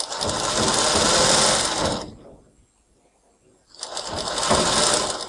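Sewing machine stitching a zip into dress fabric, running in two bursts of about two seconds each with a short pause between.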